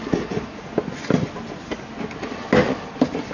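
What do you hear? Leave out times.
Scattered sharp clicks and knocks of a cordless drill's motor being handled and pressed into its plastic housing half.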